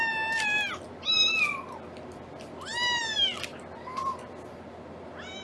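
Young kitten meowing with high, thin cries: a long meow that ends about half a second in, then three or four shorter meows that rise and fall in pitch, spaced a second or two apart.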